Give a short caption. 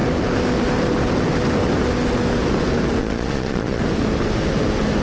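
Motorcycle engine running while riding, with wind rushing over the microphone.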